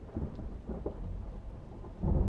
Four Thunder Claps from a line of storms that passed through Owensboro in Western KY Dec 10 2021. Sorry but I did not edit the clipping - which is not really that bad.